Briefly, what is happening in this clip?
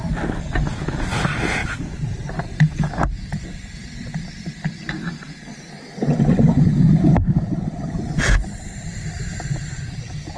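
Scuba diver breathing underwater through a regulator.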